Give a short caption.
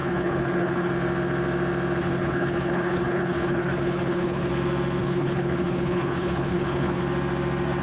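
Challenger ultralight aircraft's engine and propeller running steadily in level flight, a loud drone that holds one pitch.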